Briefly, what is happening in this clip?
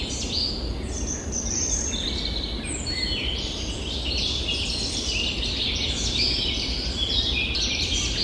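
A dense chorus of many small birds chirping and twittering without pause, over a low steady rumble.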